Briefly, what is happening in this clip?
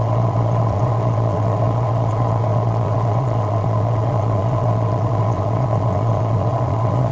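Aquarium equipment running: a steady low hum with a constant wash of moving, bubbling water.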